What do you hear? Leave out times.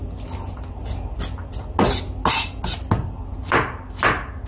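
Kitchen knife chopping Korean zucchini on a wooden cutting board.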